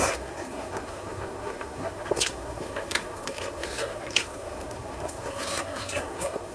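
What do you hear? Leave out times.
Close-miked eating: biting and chewing crispy fried snacks, with irregular crunches and wet mouth sounds.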